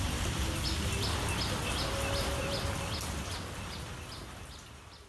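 Steady rain falling on a garden, with a bird repeating a short high call about two or three times a second through the middle. The sound fades out near the end.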